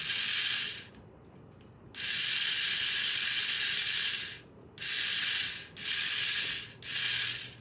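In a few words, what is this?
mechanism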